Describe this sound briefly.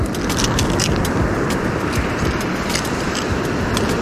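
Steady rushing of surf washing up a sandy beach.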